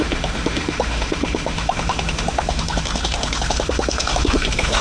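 Chopper-style topwater musky bait being reeled steadily across calm water, its spinning tail blade churning the surface in a rapid, irregular run of plops and gurgles.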